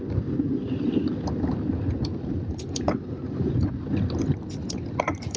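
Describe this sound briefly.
Tandem mountain bike riding a rough dirt singletrack: steady low wind and tyre rumble on the bike-borne microphone.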